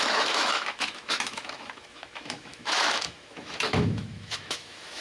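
Handling noises: rustling and crackling, then a few scattered knocks, a dull thump and some light clicks while a blown fuse is swapped out of an inline fuse holder on a 12-volt pump test rig. The pump is not running.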